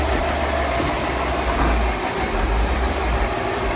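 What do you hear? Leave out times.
Several LGB large-scale model trains running at once, a steady whir and rumble of their electric motors and wheels on the track.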